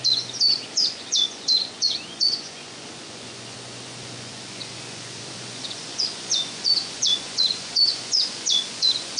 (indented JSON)
{
  "title": "Horní Orlice, Červená Voda, Česká republika - ptáčkové v lese",
  "date": "2013-07-01 15:30:00",
  "latitude": "50.06",
  "longitude": "16.80",
  "altitude": "786",
  "timezone": "Europe/Prague"
}